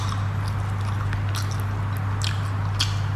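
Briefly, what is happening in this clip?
Close-up eating sounds of a person eating fish curry and rice by hand.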